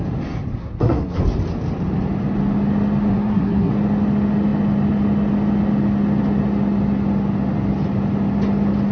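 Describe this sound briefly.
Autocar ACX Heil Freedom front-load garbage truck working a dumpster.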